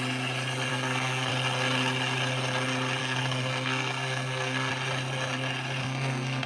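Panasonic electric mixer grinder running steadily with its steel jar full of granulated sugar, grinding it to fine powder: a loud motor hum under a hiss of sugar whirling in the jar. It is switched off near the end and dies away.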